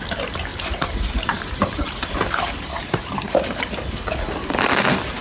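A dog eating meaty bones: faint, scattered chewing clicks, with a short rustling burst about four and a half seconds in.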